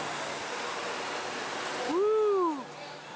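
Steady rushing noise of wind and sea, with one loud, short call that rises and falls in pitch about three-quarters of the way through.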